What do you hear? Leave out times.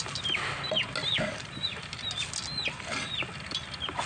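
Chickens calling in a steady run of short, high peeps that fall in pitch, with a few sharp clicks of a metal spoon against a wooden mortar and steel bowl.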